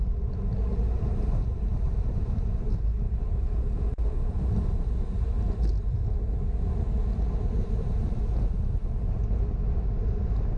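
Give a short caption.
Wind rushing over a GoPro's microphone on a racing bicycle at speed: a loud, steady low rumble with a few faint ticks.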